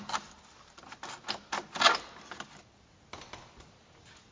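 Cabin door latch and handle of a 1947 Cessna 140 being worked: a quick run of sharp clicks and knocks, the loudest about two seconds in, then a few fainter clicks. The latch's bent internal parts have just been straightened and it now works correctly.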